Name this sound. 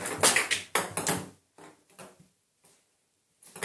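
ping pong ball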